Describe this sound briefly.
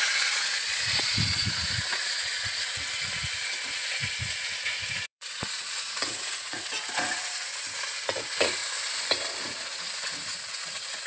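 Pieces of rohu fish frying in hot oil in a kadai, sizzling steadily, with a metal spatula scraping and clicking against the pan as the pieces are turned.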